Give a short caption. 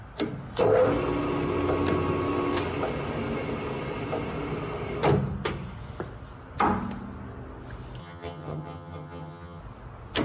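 Webb metal lathe run under power, its drive giving a steady hum of several tones, started and stopped with loud clunks of its control levers.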